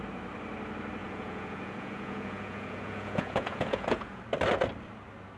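Pickup truck engine running low and steady; about three and a half seconds in, a quick string of sharp cracks and pops as the front wheel rolls up onto a plastic drive-on ramp.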